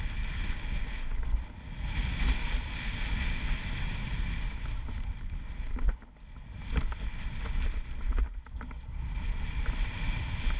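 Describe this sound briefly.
Wind buffeting a handlebar camera's microphone as a Giant Reign full-suspension mountain bike runs fast down a dirt trail, with tyre rumble and the rattle of the bike over rough ground.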